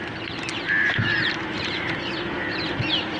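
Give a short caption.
Birds calling over and over in short calls, with sharp clicks and knocks scattered through as a wet fishing net and its plastic-bottle floats are handled in the boat. A faint steady hum lies underneath.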